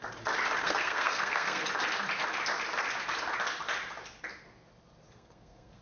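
Audience applauding: a few scattered claps, then dense clapping for about four seconds that dies away about four seconds in.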